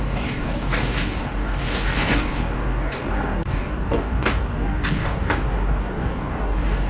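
Plastic wrap crinkling as it is peeled off a pram's metal axle rod. Then, from about two and a half seconds in, a handful of sharp clicks and taps as the metal axle is fitted into a plastic wheel hub.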